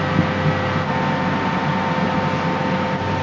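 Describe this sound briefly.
Steady roar of a restaurant kitchen's gas wok burner and extractor hood.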